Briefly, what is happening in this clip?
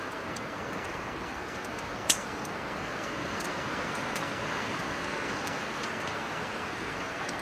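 Steady rushing noise with about seven or eight sharp ticks scattered through it.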